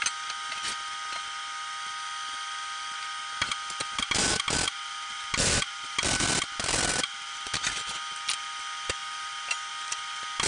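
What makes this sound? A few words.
steel plates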